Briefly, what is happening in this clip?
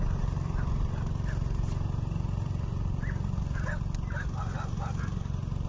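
Dogs barking repeatedly over a loud, steady low rumble.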